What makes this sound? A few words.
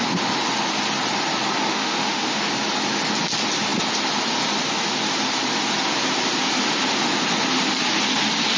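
rain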